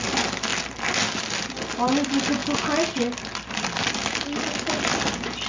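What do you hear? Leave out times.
Red gift wrapping paper crinkling and crumpling as a present is torn open by hand, an irregular run of rustles and crackles.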